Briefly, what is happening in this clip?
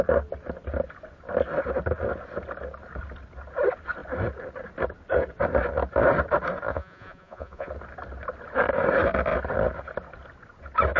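Water sloshing and splashing around a kayak on a riffly river, with irregular sharp knocks and thumps against the hull.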